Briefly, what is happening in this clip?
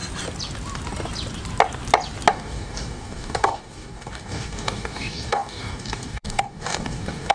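Steel cleaver chopping eels into pieces on a wooden chopping block. About ten sharp chops come at uneven intervals.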